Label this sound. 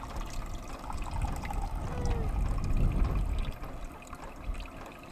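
pouring water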